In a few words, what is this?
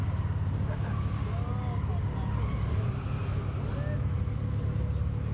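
car engine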